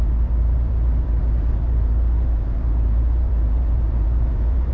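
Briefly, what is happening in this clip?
Steady low drone of a MAN truck cab at highway cruising speed, engine and road noise heard from inside.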